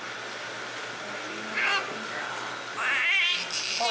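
Newborn baby crying. A short cry about two seconds in, then a longer, wavering, high-pitched cry from about three seconds in.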